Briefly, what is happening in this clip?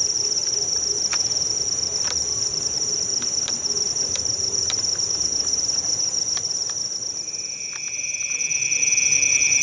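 Night chorus of crickets and other insects.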